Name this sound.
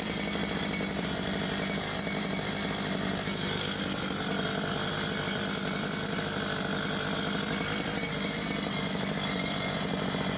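chainsaw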